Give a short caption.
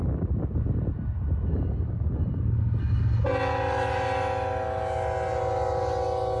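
Diesel freight locomotives rumbling past, the lead unit sounding its horn.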